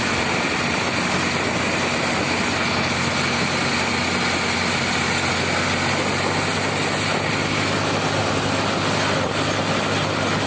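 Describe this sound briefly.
Ford 3600 tractor's three-cylinder engine running steadily at full road speed, with a steady rush of wind and road noise over it.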